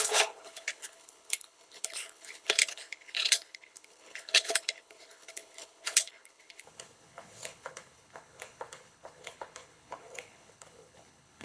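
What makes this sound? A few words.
metal parts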